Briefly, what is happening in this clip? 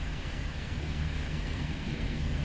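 Air conditioner running with a steady low hum.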